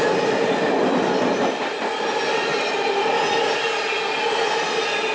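Coal train's cars rolling past at close range: wheels clattering over the rails, with steady ringing tones held over the rumble.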